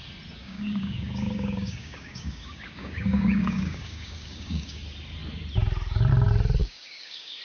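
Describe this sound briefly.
American bison vocalizing.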